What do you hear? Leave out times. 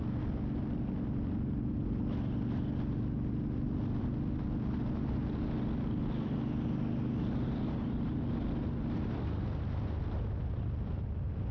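Cruiser motorcycle engine running steadily on the move, with wind buffeting the microphone.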